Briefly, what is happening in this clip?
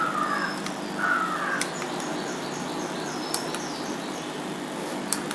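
Birds chirping faintly.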